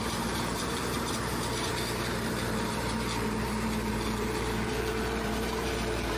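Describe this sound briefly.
New Holland tractor running under load, driving a silage harvester that is cutting and chopping standing maize.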